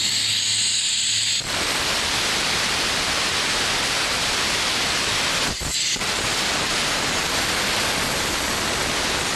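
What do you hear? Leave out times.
Handheld angle grinder grinding a white stone statue: a steady harsh hiss of disc on stone, broken by several brief dips.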